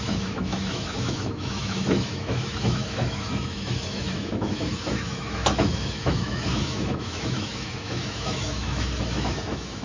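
A steel lapping bar rubbed back and forth over a metal surface plate with chromium oxide abrasive: a steady gritty hiss broken by a few brief pauses. A single sharp knock about five and a half seconds in.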